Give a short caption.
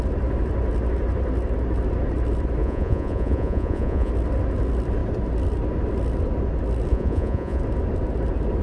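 Steady engine and running rumble heard from inside the cabin of a kindergarten shuttle van, with a faint steady high whine over it.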